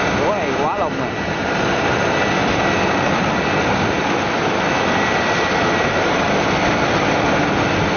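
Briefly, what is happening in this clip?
Kubota DC-105X rice combine harvester running steadily as it cuts, its V3800 diesel engine working under load.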